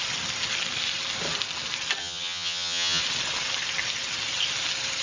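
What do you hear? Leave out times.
Bacon sizzling as it fries on a hot seasoned cast-iron griddle, a dense steady crackle with a few sharp pops, over a faint steady hum.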